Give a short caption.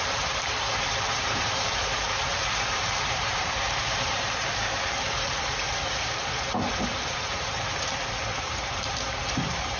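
Vegetables and duck breast in soy sauce sizzling steadily in a pan, with a few light knocks from a wooden spatula working in blocks of dried instant noodles.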